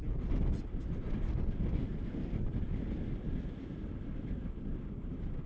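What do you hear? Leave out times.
Wind buffeting an action camera's microphone: a loud, gusting low rumble that rises and falls.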